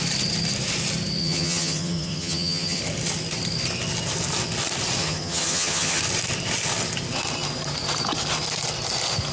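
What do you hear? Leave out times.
Grass stalks rustling and crackling as they are handled and bound by hand onto a bamboo strip for a thatch panel.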